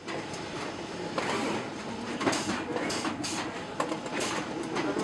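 Warehouse conveyor line running: a steady mechanical rumble and whir with irregular knocks and clatters of plastic totes and cardboard boxes moving along it.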